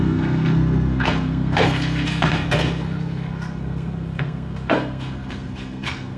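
Sharp irregular knocks of a kitchen knife and a plastic chopping board on a worktop as the board is set down and a red onion is cut, a cluster in the first few seconds and a single louder knock near the five-second mark, then lighter taps. A low steady hum underneath fades out in the first half.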